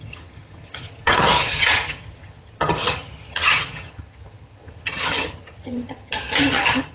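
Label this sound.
wok stirring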